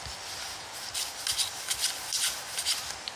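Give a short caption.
Basketball trading cards being flicked and slid off a stack one by one by hand.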